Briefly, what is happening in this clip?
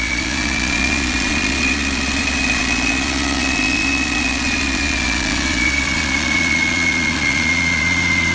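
Twin-turbo LS3 V8 in a 1967 Buick Skylark running on a chassis dyno.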